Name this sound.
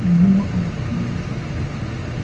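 voice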